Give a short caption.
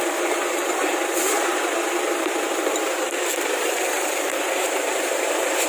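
Steady mechanical hum like an engine running in the background.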